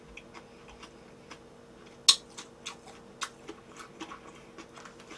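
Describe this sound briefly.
Chewing food with the mouth closed: scattered soft clicks and smacks.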